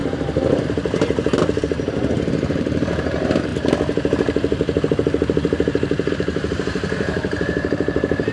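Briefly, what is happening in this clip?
Motorcycle engine idling close by with a fast, even pulse, other motorcycles running around it.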